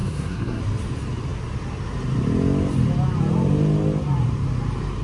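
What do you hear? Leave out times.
Road traffic passing close by on a wet road: a large coach and motorcycles going past.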